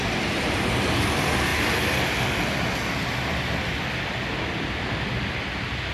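Steady road traffic noise, an even rush of passing vehicles and tyres that eases slightly in the second half.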